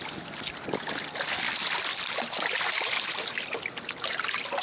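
A hooked fish thrashing at the water's surface as it is reeled in: a run of irregular wet splashes, busiest in the middle.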